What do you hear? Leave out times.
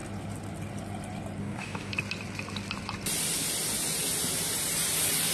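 Gravity-feed compressed-air spray gun spraying paint: a loud, steady hiss of air, broken by short gaps as the trigger is let go and pulled again.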